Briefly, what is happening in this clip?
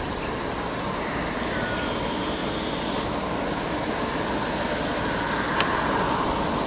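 Steady, high-pitched chorus of insects shrilling without a break, with a couple of faint short chirps.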